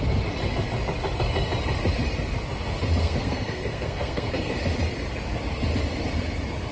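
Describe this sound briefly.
Container freight train rolling past close by.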